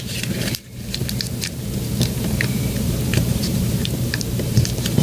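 Origami paper crinkling and crackling as it is folded and creased by hand: an irregular scatter of small sharp ticks over a low steady hum.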